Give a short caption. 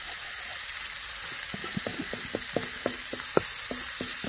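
Praženica of bacon, onion and wild mushrooms sizzling in a frying pan, a steady hiss broken by frequent clicks and scrapes of a utensil stirring the pan.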